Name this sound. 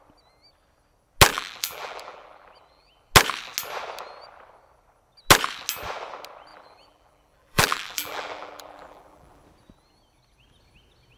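pistol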